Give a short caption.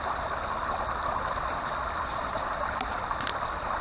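A small countryside stream trickling and babbling steadily over its stony bed.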